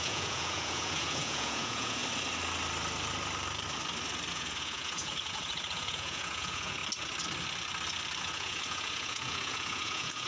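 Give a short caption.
Diesel engines of a Sonalika DI 740 tractor and a JCB 3DX backhoe loader running steadily.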